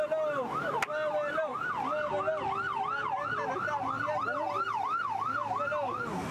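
A siren yelping, its pitch sweeping up and down about three to four times a second, with a sharp click about a second in.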